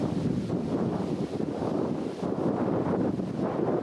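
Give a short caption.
Steady rushing wind noise.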